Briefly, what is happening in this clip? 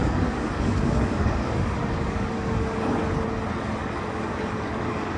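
Caterpillar 992G wheel loader's diesel engine running hard as it lifts and tips a bucket load into a dump truck.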